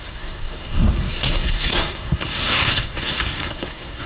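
Handling and movement noise close to a webcam microphone: a few sharp knocks and clicks about a second in, then a brief rustling rush.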